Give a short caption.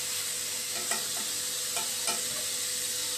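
Chunks of beef searing in butter and oil in a pot, a steady sizzle as the meat browns, with a few short clinks of a metal spoon against the pot as the pieces are turned.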